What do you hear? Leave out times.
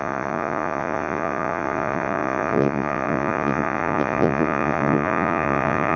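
Airbus A380-841's four Rolls-Royce Trent 970 turbofans at takeoff thrust, growing steadily louder as the jet rolls and lifts off.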